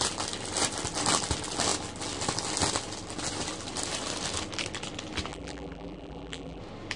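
Plastic wig packaging crinkling and rustling as it is handled and opened. The crackling is dense for about five seconds, then dies down to a couple of light ticks near the end.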